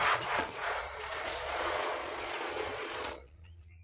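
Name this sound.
linear bearing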